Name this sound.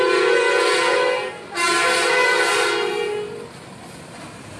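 truck horn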